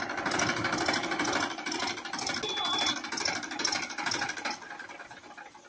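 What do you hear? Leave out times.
Massey Ferguson DI diesel tractor engine running with a fast, rattling beat.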